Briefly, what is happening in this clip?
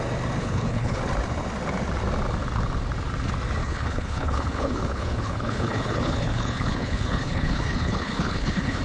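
Dual-sport motorcycle riding along: its engine running under a dense rush of wind noise, steady throughout.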